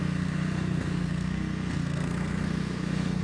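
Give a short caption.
1993 Sears Craftsman lawn tractor's 14 hp Kohler single-cylinder engine running steadily at high throttle while the tractor is driven on a dirt hill.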